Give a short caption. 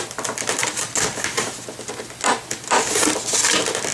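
Small screwdriver tightening the screws that hold the plastic wing struts of a Parkzone Sport Cub RC plane: irregular light clicks and ticks of the driver, screws and strut fittings, with some handling of the foam wing.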